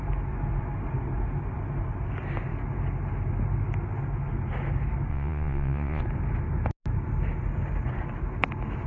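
Steady road and engine rumble heard inside a car's cabin at highway speed, with the sound cutting out for a moment a little after six and a half seconds in.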